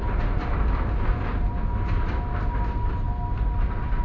淡水區, New Taipei City - Bicycle
Riding bikes on the wooden floor, MRT trains
Please turn up the volume a little. Binaural recordings, Sony PCM D100+ Soundman OKM II
Danshui District, 竿蓁林, 5 April 2014